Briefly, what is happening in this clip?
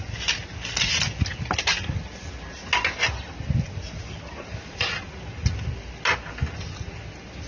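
Chopsticks and a metal spoon clicking and scraping against a round grill pan while food is picked up: scattered light taps with a few sharper clinks.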